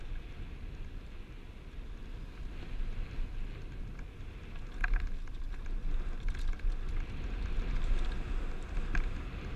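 Wind buffeting the microphone of a helmet-mounted camera on a mountain bike, over the rumble of the tyres rolling on dirt and rock. Several sharp clicks and rattles from the bike come through in the second half.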